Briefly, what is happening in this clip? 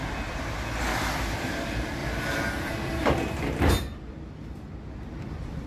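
Siemens Combino tram heard from inside the passenger area.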